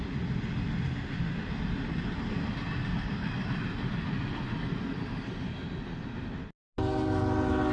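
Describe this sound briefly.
Freight cars rolling past with a steady rumble and clickety-clack of the wheels over the rail joints.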